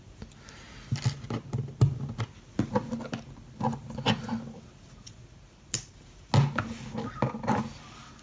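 Plastic LEGO pieces being handled and pressed together: a run of small clicks and rattles, with two sharp snaps a little past the middle.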